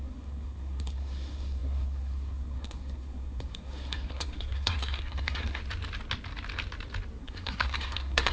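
Computer keyboard typing, keys clicking in quick irregular runs over a steady low hum.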